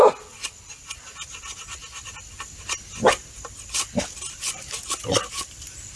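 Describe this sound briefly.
A machete chopping and shaving a wooden stick to shape it into a sledgehammer handle.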